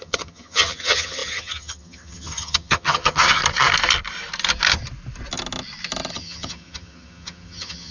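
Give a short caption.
Clicks and plastic rattles of a car's in-dash navigation and audio unit being handled as a cassette is loaded.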